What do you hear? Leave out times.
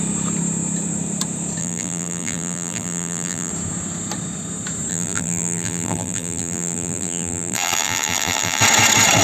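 Hero Splendor iSmart's electric starter cranking the engine, which turns over without catching: with the engine hot, no spark reaches the plug.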